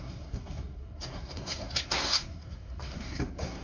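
Rustling and handling noise of items being taken out of a cardboard shipping box, with one louder brief rustle about one and a half seconds in.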